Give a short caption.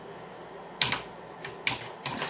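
Half a dozen separate key clicks on a computer keyboard as a disk directory command is typed.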